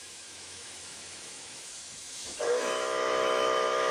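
Airbrush spraying with a steady hiss of air. About two seconds in, the air compressor kicks on with a loud, steady hum that carries strong tones.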